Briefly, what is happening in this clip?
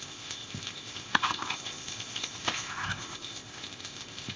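Meat frying in a metal pan over a wood fire: a steady sizzle with a metal spoon scraping and clinking against the pan.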